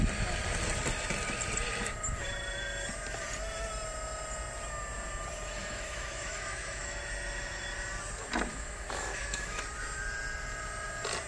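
Radio-controlled scale model Liebherr 946 crawler excavator working, its drive giving a steady whine that shifts a little in pitch as the boom and arm move. One sharp click comes about two-thirds of the way through.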